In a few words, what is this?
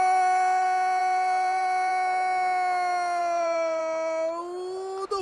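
commentator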